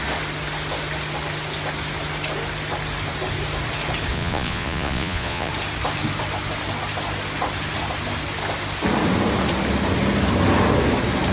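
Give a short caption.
Steady rain pattering.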